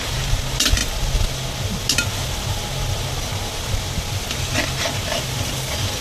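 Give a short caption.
Gandal-leaf and masoor-dal fritters deep-frying in hot oil in a metal kadai: a steady sizzle with a flat spatula scraping and knocking against the pan in sharp strokes.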